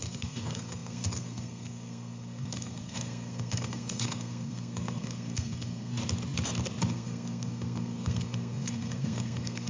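Typing on a computer keyboard: an irregular run of key clicks, some louder than others, over a steady low hum.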